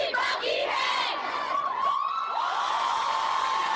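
Concert crowd cheering and screaming, many high voices at once: scattered shouts at first, then many voices holding one long scream together over the second half.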